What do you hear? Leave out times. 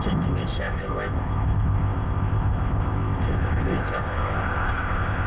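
Steady low road and engine rumble heard inside a car's cabin at highway speed.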